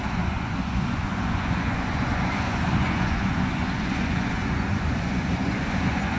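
New Holland CX6080 combine harvester running steadily as it cuts standing grain, a continuous machine drone, with wind buffeting the microphone.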